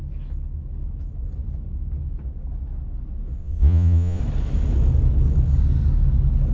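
Low steady rumble of an idling boat engine under wind and water noise on the microphone; about three and a half seconds in, the wind and water noise suddenly jumps much louder.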